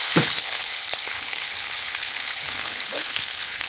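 Hamburger patties frying in a cast-iron skillet: a steady sizzling hiss with scattered small pops and crackles. A single knock sounds about half a second in.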